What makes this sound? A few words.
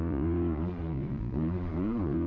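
motorcycle engine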